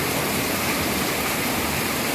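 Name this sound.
rain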